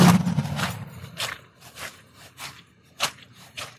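Footsteps of a person in shoes walking on short turf grass, a steady stride of about one step every 0.6 seconds, after a louder rustling scuff at the start.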